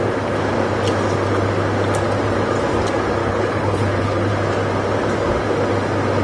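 A steady low mechanical hum, with a few faint sharp clicks as a man chews a mouthful of roti.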